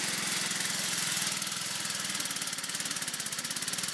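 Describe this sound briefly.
Modified riding lawn mower's small engine running steadily under throttle, stuck in a snowbank with its open differential unable to get traction.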